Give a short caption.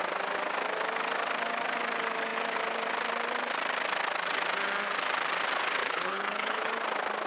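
Ford Escort rally car's Cosworth BDA four-cylinder engine revving hard on a gravel stage. Its pitch climbs and drops again and again with the gear changes, over a steady rush of noise.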